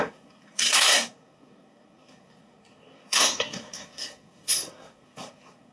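Objects being handled and put down on a table: about five short clattering knocks, the loudest about a second in, with quiet gaps between them.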